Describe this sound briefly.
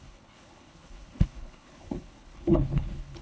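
Sounds of a fishing kayak at sea.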